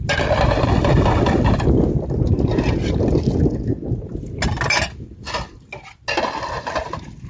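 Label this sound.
dish washing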